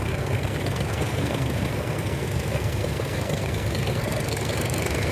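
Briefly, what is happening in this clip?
Piston engine of a vintage biplane idling at low revs, a steady low rumble with its propeller turning.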